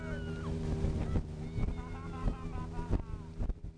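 Motorboat engine running steadily at speed while towing a water skier, with wind buffeting the microphone.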